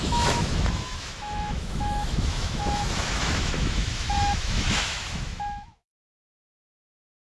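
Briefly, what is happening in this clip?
Wind buffeting the microphone during a paraglider flight, a gusting rumble that rises and falls.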